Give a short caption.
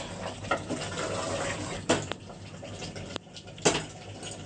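A metal spatula stirring potatoes into mutton curry in an open aluminium pressure cooker.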